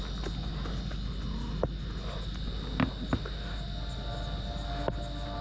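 Steady high-pitched whine over a low rumble, broken by three sharp knocks spaced a second or two apart.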